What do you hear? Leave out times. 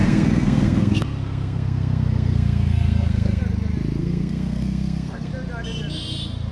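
Road traffic sound.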